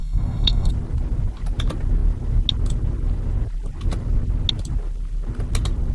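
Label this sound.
computer mouse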